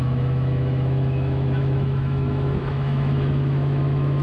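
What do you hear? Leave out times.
Race truck's engine running at a steady, almost unchanging pitch, heard from inside the cab.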